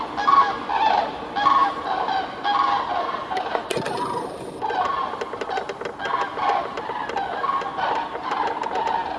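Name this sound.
crane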